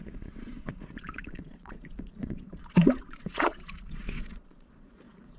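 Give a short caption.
Shallow lake water sloshing and dribbling as a stick is pushed into it and moved about among sunken branches.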